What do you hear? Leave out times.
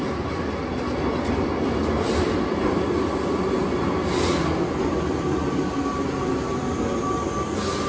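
Keihan 8000-series electric train running into an underground station and braking.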